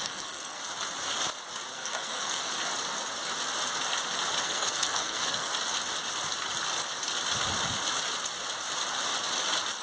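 Heavy rain pouring steadily, an even hiss of rain striking the ground and roofs.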